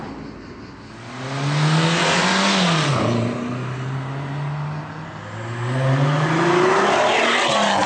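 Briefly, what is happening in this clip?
Renault Sport cars, among them a Mégane 3 RS and a Renault 5 Turbo, accelerating hard away one after another, about six passes in all. In each, the engine note climbs and falls back at each upshift before rising again.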